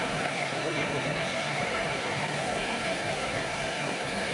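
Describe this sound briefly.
Zonestar Z8PM4 Pro 3D printer running.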